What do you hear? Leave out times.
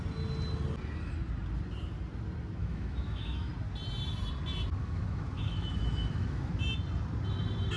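Busy roadside traffic: a steady low rumble of passing vehicles.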